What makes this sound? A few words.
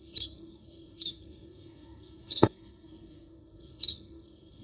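engine, bird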